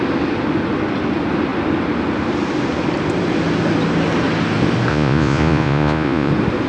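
Gottwald mobile harbour crane's machinery running with a steady rumble while the hoist works the clamshell grab on its ropes; about three seconds in, a low steady hum from the drive joins for some three seconds.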